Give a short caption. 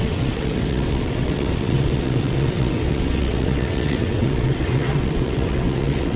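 Steady low machine hum running evenly throughout, with no change in pitch or level.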